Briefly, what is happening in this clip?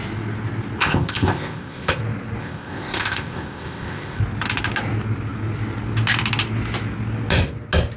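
Scattered metallic clinks and knocks of hand tools and suspension hardware being handled, over a faint steady hum.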